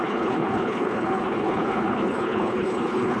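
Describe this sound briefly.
Scale RC hydraulic excavator, a Caterpillar 374F model, working: a steady mechanical whine of its pump and drive.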